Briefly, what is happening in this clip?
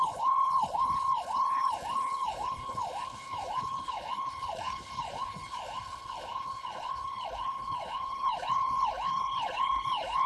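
Fire engine siren cycling fast.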